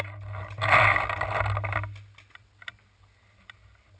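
Paintball marker firing the last shots of a rapid burst, about a dozen shots a second, stopping just after the start; then about a second of hiss, followed by a few faint scattered pops.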